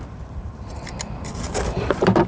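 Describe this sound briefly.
Light handling clatter while repotting: a plastic pot, a spray bottle and small metal tools tapped, set down and knocking against a plastic basin. It comes as a dozen or so scattered sharp clicks and knocks.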